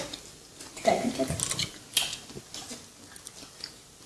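Children chewing jelly beans: faint, scattered small mouth clicks.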